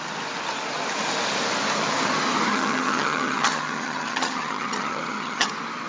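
A car passing on the street: its noise swells to a peak about three seconds in and then fades away. A few faint clicks sound over it.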